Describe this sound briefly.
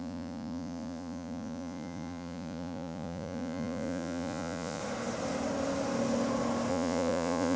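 John Deere C670i HillMaster combine harvester running while harvesting wheat: a steady engine and machinery drone.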